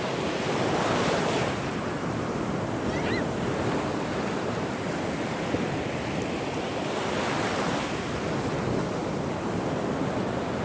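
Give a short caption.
Surf.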